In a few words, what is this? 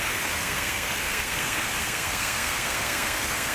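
waterfall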